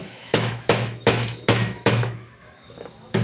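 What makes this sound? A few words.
hammer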